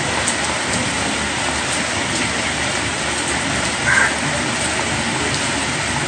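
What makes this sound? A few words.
background noise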